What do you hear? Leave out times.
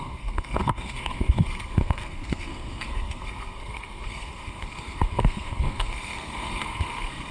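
Shallow surf washing around a GoPro at the waterline, with a few sharp water splashes against it.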